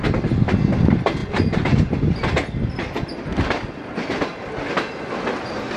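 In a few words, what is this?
train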